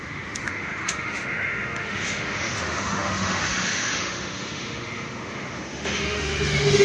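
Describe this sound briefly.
Ambient road traffic noise, a steady mix of engine and tyre sound from vehicles on the highway.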